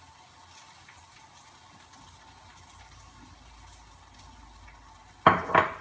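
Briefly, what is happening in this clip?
Onions frying faintly in a pan.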